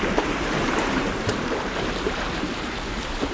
Sunrise on the beach, april 10th 2009, Taavi Tulev